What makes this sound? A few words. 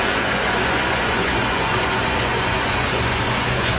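tractor engine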